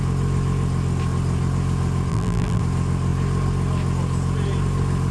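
Nissan RB25DET turbocharged inline-six idling steadily, at an even pitch and level with no revving.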